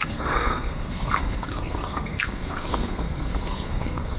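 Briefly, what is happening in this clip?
A person eating by hand: soft chewing and mouth smacks, with small clicks and squelches from fingers working rice and pork.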